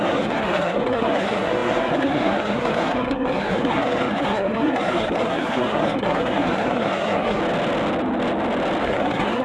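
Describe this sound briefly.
B&M inverted roller coaster train being hauled up the lift hill by its chain.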